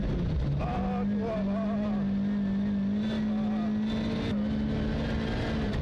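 Rally car engine running hard at high revs, heard loud inside the cockpit, with a few brief dips in pitch along the way.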